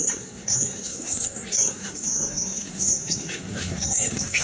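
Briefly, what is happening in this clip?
A troop of Central American squirrel monkeys calling: many short, high-pitched chirps, one after another, with a few light clicks among them.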